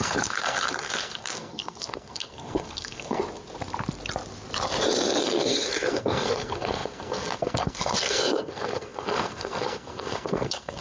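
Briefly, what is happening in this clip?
A person biting into and chewing watermelon (a yellow-rinded half-moon watermelon): wet, crunchy bites in several louder bouts, with steady crackly chewing between them.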